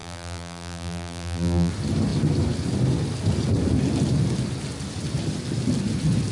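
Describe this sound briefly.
Heavy rain falling steadily.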